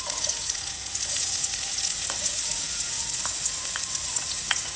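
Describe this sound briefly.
Diced red onion dropped into hot oil in a hammered carbon-steel wok.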